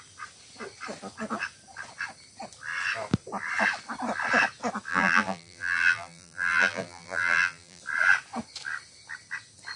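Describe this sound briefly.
Domestic ducks quacking.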